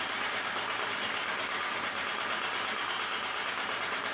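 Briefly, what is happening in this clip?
Homemade power hammer running steadily, its head beating in rapid, even strokes.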